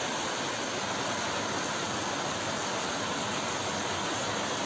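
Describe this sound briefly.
Heavy rain falling steadily on trees and plants, an even hiss of downpour.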